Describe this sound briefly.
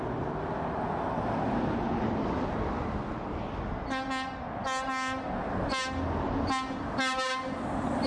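Trucks and cars passing on a road with a steady traffic rumble, and a truck's air horn sounding about six short blasts, followed soon after by a few more.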